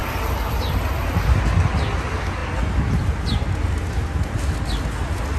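Outdoor ambience: a steady low rumble of wind and road traffic, with a small bird giving short, high, falling chirps every second or so.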